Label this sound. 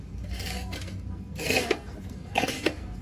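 trowel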